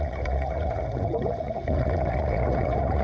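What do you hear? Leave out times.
Scuba regulator breathing heard underwater: long runs of exhaled bubbles gurgling, loud.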